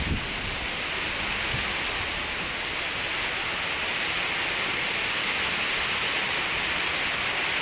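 Heavy monsoon rain pouring steadily onto standing water and trees. There is a brief low rumble in the first half-second.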